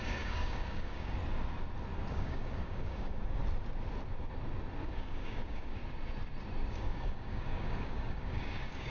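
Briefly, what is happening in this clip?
Loud, continuous rumbling noise with a heavy low end, holding steady.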